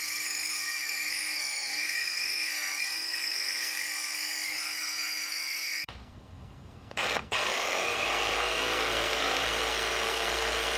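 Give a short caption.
Milwaukee cordless circular saw cutting through a plywood board, its motor whine steady with a slightly wavering pitch under load.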